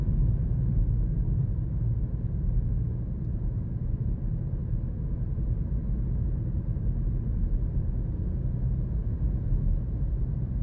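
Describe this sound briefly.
Steady low rumble of a car driving at a constant speed on a paved road: tyre and engine noise heard from inside the cabin.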